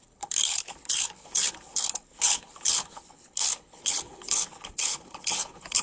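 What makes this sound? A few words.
ratchet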